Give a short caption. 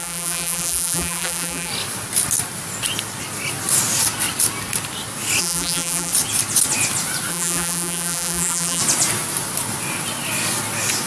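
A white radish being peeled against a bonti, the fixed upright blade, making repeated short scraping cuts as strips of skin are shaved off.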